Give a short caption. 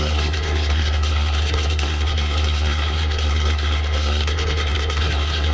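Vintage two-stroke snowmobile engines idling steadily with a loud, low hum while the sleds wait to start a race.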